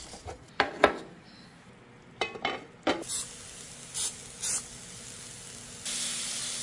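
A few handling clicks and knocks, then a cut of meat sizzling on a hot tabletop electric grill pan: short spurts of sizzle at first, turning steady and louder near the end.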